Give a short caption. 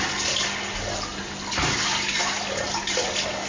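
Hot water running from a tap into a bathroom sink, with several short splashes, during the rinse between passes of a straight-razor shave.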